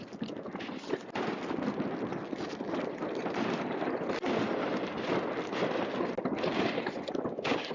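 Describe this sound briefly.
Fireworks going off: an irregular, continuous string of pops and crackles.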